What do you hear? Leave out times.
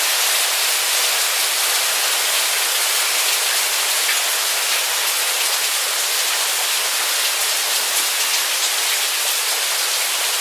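Steady rain shower: a dense, even hiss of falling rain with scattered sharper drops ticking through it.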